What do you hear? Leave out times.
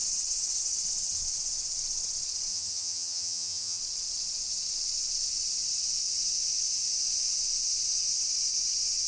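Loud, steady, high-pitched insect chorus, a continuous shrill hiss without pauses.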